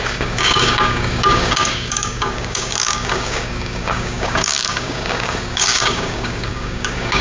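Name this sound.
impact wrench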